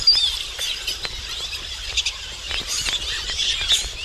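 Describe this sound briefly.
Lake water lapping and splashing around an action camera held at the surface by a swimmer, full of small clicks and bubbly chirps.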